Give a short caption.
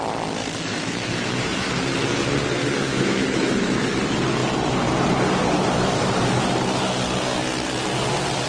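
A pack of alcohol-fuelled racing kart engines running hard together, several small engines overlapping in a constant high-revving drone, their pitch sweeping up and down as karts pass and go round the turns.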